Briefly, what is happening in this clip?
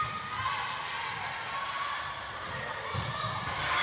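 Volleyball rally in a gym.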